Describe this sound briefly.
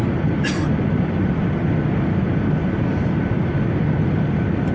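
Steady cabin noise of an airliner in cruise, the engine and airflow noise heard from inside the pressurized cabin, with a faint steady tone.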